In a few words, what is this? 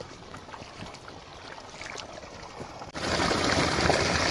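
irrigation water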